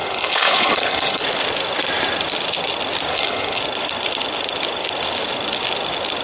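Small kindling fire of birch bark and fatwood crackling, with scattered sharp pops and one louder crack about half a second in.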